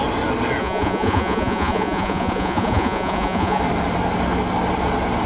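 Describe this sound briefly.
Cab interior of a 2015 Chevrolet Silverado HD pickup accelerating hard up a grade: its Duramax turbodiesel engine runs under load over road and wind noise.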